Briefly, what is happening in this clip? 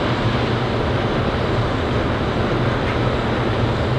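Volvo FH13 540 truck's 13-litre straight-six diesel running at low revs as the truck and trailer reverse, a steady low drone.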